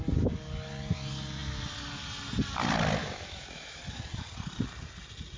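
Rave Ballistic 700 RC helicopter coming down to land: its rotor and drive whine, slowly dropping in pitch and fading, with a louder rush of blade noise about two and a half seconds in. Wind thumps on the microphone near the start.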